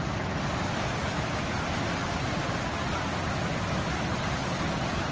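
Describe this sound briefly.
Fast river water rushing through rapids, a steady even noise.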